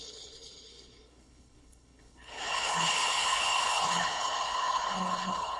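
A woman's slow, deep breath in, then after a short pause a long audible sigh out, louder and breathier than the inhale, with a few faint touches of voice in it.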